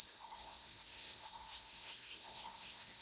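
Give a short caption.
Steady insect chorus, a continuous high-pitched shrill drone at an even level throughout.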